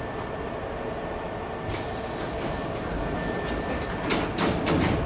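Hankyu 5300-series commuter train standing at the platform: a hiss of air starts about two seconds in, then three sharp thuds come close together near the end, typical of the train's pneumatic sliding doors closing before departure.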